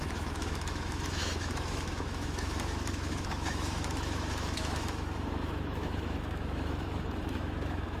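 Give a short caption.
Fantic Caballero 500 Rally's single-cylinder four-stroke engine running steadily under way on a gravel track.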